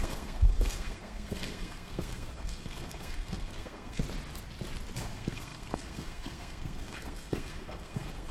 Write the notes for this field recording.
walk inside the tunel, former railway tunel, recently open for bikers and walkers.